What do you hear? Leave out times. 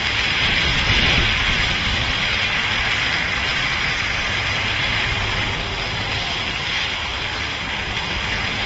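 13-inch sparkling wheel firework spinning, its burning spark drivers giving a steady hiss over a low wind rumble on the microphone.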